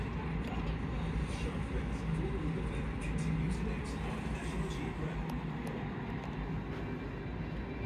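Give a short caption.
Steady low rumble with a constant hum, typical of a hotel room's air conditioning running.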